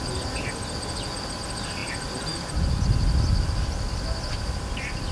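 Insects trilling steadily at a high pitch, with a few faint short chirps over it. A low rumble comes in about two and a half seconds in.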